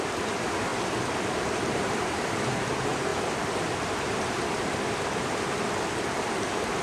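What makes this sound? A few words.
river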